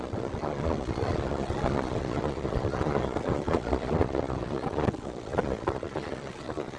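Wind buffeting the microphone on the deck of a moving ferry, over the low rumble of the boat under way and water rushing past the hull. The gusts rise and fall unevenly.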